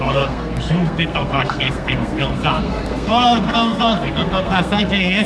Szreniawa, National Museum of Farming - beer festival
two presenters on stage explain the different colors beer can have and what it means for the flavor and type. plenty of people occupying the lawn, enjoying warm spring sunday and their beer they got at the stalls around the lawn.